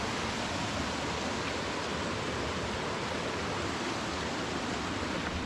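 Rushing water: a loud, steady, even rush of white water with no pauses or changes.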